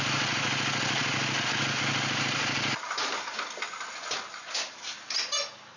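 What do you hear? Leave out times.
KTM Duke 790's parallel-twin engine idling steadily, warming up to circulate freshly refilled coolant.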